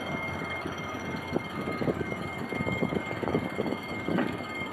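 Locomotive-hauled passenger coaches rolling slowly past as the train arrives at a station, the wheels knocking and clicking irregularly over the rail joints, over a steady rumble with a thin steady whine.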